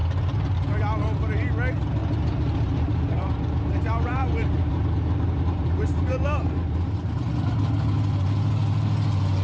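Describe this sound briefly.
Dirt late model race car's V8 engine running at a steady idle, a deep, even rumble throughout.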